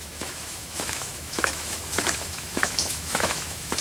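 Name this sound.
footsteps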